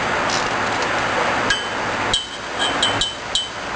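Light metallic clinks, about six in two seconds, each ringing briefly, as the 9/16 bolts holding an OMC Cobra lower unit to the upper gear case are worked loose by hand.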